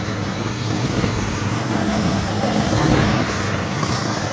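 Road traffic going by: small motor scooters and a car passing, their engines and tyres mixed into a steady noise that gets louder about three seconds in as one passes close.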